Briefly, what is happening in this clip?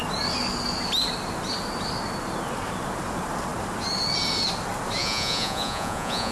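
Birds calling in the background.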